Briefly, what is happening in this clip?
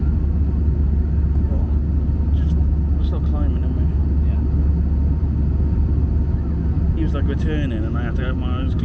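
Steady low rumble of an Airbus A320-family airliner's cabin in flight, the engine and airflow noise heard from a seat over the wing. Indistinct voices of nearby passengers come and go in the background.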